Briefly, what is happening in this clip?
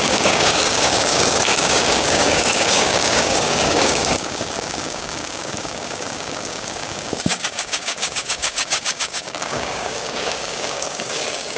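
Beef strips and bell peppers sizzling in a thick soy sauce glaze in a pan while a silicone spatula stirs them. After a quiet start with a few small clicks.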